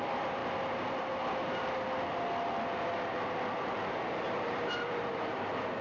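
Running noise inside a JR East E531 series electric train: a steady rumble of wheels on rail with a traction-motor whine that falls slowly in pitch as the train slows.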